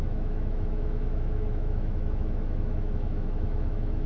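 Steady low rumble of a running car heard from inside the cabin, with a faint steady hum over it.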